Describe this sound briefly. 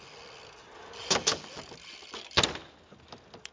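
A handful of sharp clattering impacts from BMX bikes.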